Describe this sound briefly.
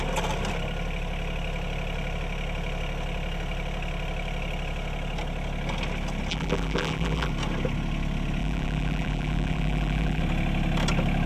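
Sub-compact tractor engine running steadily while the tractor pushes snow with a front blade.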